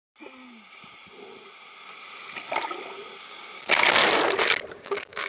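Sea water sloshing and gurgling against a handheld camera in the surf, with a loud splash about three and a half seconds in as the camera goes under, followed by crackly underwater bubbling.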